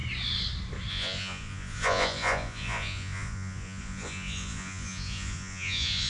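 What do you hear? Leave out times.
Outdoor ambience.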